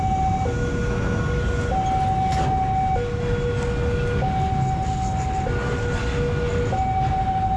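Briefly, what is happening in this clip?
Level-crossing warning alarm sounding its two-tone signal.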